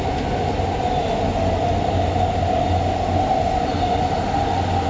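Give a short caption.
Shinbundang Line subway train running, heard from inside a passenger car: a steady rumble and rushing noise with a constant high whine.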